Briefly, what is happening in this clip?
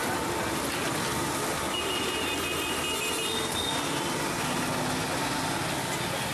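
Street traffic and crowd voices, with vehicle horns.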